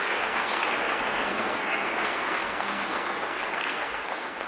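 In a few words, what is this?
applause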